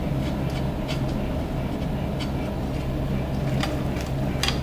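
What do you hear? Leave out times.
Small metal screws and spacers clicking and clinking as they are handled and fitted into metal chassis corner pieces during kit assembly.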